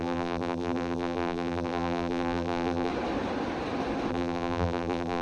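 Steady background noise with the soft rustle of a satin saree being gathered and folded by hand, and a single soft thump about four and a half seconds in.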